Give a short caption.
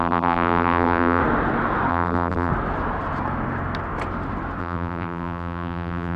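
Road traffic heard from a moving bicycle over a steady rumble.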